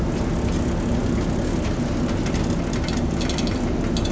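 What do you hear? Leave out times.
Steady low hum of a ship's engines and machinery running, heard inside the ship, with a few faint clicks.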